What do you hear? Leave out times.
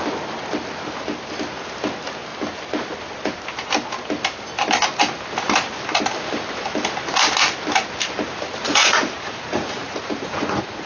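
Lee-Enfield bolt-action rifle being reloaded, small metallic clicks and clacks of the action and stripper clip.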